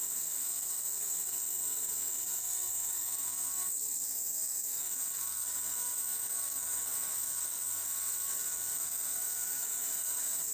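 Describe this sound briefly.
Dijet QM MAX G2 high-feed face mill with seven double-sided inserts cutting 316L stainless steel on a vertical machining centre at 760 rpm: a steady cutting whine under a high hiss.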